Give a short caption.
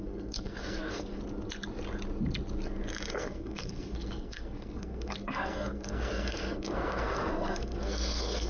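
Close-miked eating of spicy crayfish: many small sharp clicks and cracks of shells being broken and peeled, mixed with sucking and chewing of the meat.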